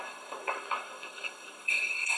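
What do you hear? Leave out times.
Chewing a mouthful of sushi roll, close to the microphone.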